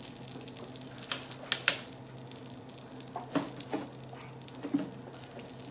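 A fork clicks sharply a few times as it is set down on a plate, then a glass mixing bowl of beaten eggs knocks dully against the granite counter as it is picked up. Under it, melted butter sizzles faintly in a frying pan and a steady low hum runs.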